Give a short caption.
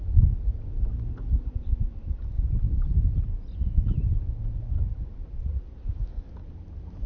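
Gusts of wind rumbling on the microphone.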